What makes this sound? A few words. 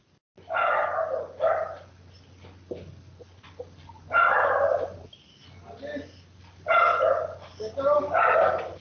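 dog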